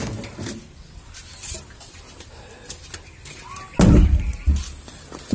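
A hoe being handled and carried out of a shed: faint rustling, then a sudden heavy thump about three and a half seconds in, with two smaller knocks after it.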